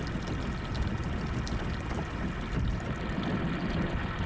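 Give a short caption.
Four-stroke outboard motor running steadily as the boat moves along, with water splashing and rushing past the hull.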